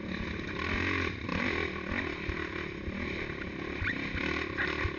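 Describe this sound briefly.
Quad (ATV) engine revving hard and easing off in surges as it is ridden fast over a rough dirt trail, heard close from on board the machine, with rattling and clattering from the quad over bumps.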